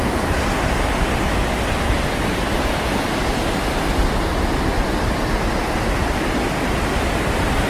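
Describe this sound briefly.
Steady outdoor noise of wind and distant surf on an open beach, with gusts of wind buffeting the microphone in the low end. It starts a moment in, after a brief silence.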